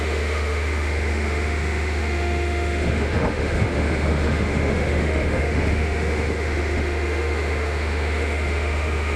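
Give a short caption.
Steady drone of heavy construction machinery running, a strong low hum with a few held higher tones.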